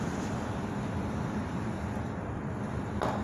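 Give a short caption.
Steady road and tyre noise of a car driving, heard from inside the cabin.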